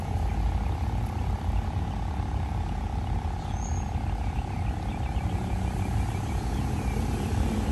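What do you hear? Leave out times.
Lakeside ambience: a steady mid-pitched drone with low wind rumble on the microphone.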